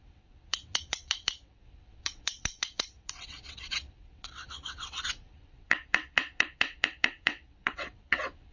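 A wooden toy knife scraped back and forth across a thin wooden board, wood rasping on wood. It comes in runs of quick strokes, with two longer scrapes about halfway through, then a steady sawing rhythm of about five strokes a second.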